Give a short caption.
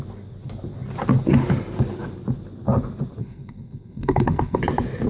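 Plastic clicks and taps as an iBook G3's battery is pressed into place and its latch is worked by hand.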